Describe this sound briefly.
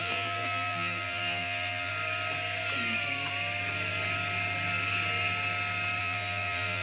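Handheld rotary tool with a small cutter, running steadily while cutting a design into a gold bead: a steady whine that wavers slightly in pitch as the cutter bears on the metal, over a grinding hiss. A few sharp clicks stand out.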